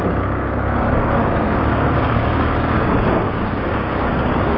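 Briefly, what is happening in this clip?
Motorcycle cruising at highway speed.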